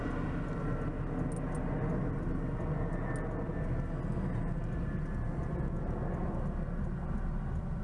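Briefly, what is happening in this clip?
Steady low rumble of vehicle noise heard from inside a car.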